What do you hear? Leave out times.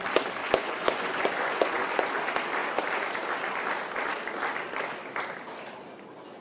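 Ten-pin bowling ball landing on the lane with a thud.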